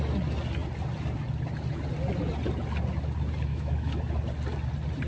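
Steady low drone of a boat engine, with light splashing from a rabbitfish being played at the surface on a fixed-line pole.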